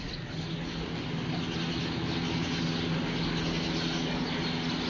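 A machine running steadily: a continuous low hum with a faint whirring hiss over it.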